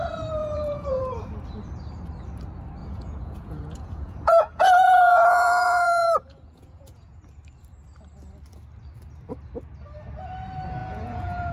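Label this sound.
rooster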